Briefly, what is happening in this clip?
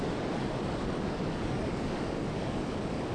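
Steady rush of breaking ocean surf.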